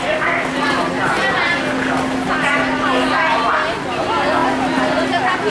Kaohsiung Station, Taiwan - Railway platforms